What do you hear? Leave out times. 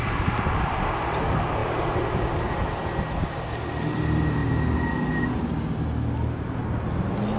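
Wind buffeting the microphone over steady tyre and road noise from an electric scooter ridden at speed on a paved road.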